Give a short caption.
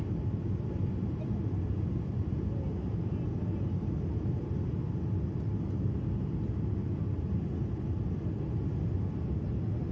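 Steady cabin rumble of a Boeing 787-9 airliner on descent: engine and airflow noise heard inside the cabin from a window seat over the wing, even and unbroken, heaviest in the low range.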